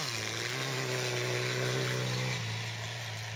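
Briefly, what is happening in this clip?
Sand rail's engine revving hard, its pitch climbing and falling over and over as it runs at and launches off a sand hump.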